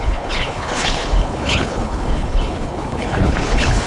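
2019 BMW X1's power tailgate opening under its motor after a press on the key fob, over outdoor rumble with a few short bird chirps.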